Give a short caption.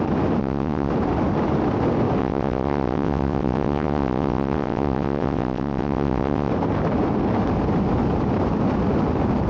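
Steady rush of road and wind noise from a moving car, even throughout with no distinct engine tone or separate events.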